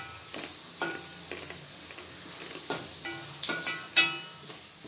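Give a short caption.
Steel spoon stirring and scraping sliced shallots and garlic sautéing in oil in a stainless steel pot: frequent, irregular sharp clinks of spoon on pot over a steady sizzle.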